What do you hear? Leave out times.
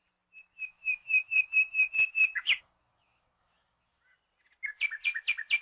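A bird chirping in three quick series of sharp, repeated notes.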